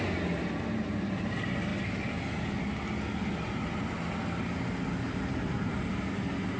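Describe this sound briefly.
Motor vehicle on the move.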